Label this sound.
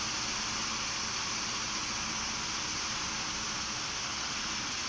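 compressed air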